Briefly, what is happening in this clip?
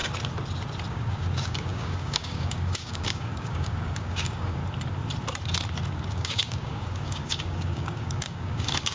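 Small plastic clicks and crackles as ribbon cables and connectors are unplugged from a laptop motherboard, over a steady low hum.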